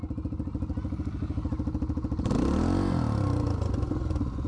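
Dirt bike engine close to the microphone, idling with an even pulse, then revved up and back down about two and a half seconds in, after which it runs a little faster and louder.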